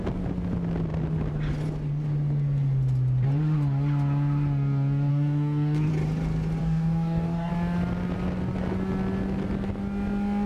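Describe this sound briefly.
Race car engine heard from inside the cockpit while lapping a track.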